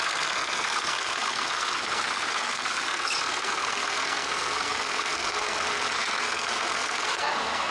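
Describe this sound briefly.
Vintage farm tractor engine running steadily while ploughing.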